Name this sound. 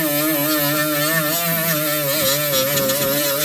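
air grinder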